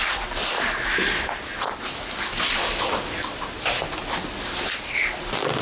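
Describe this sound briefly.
A woman breathing and sighing, in irregular breathy strokes.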